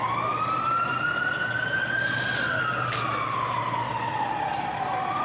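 Emergency vehicle siren in a slow wail: the pitch climbs for about two seconds, falls slowly for about three, then starts climbing again near the end, over a steady low hum.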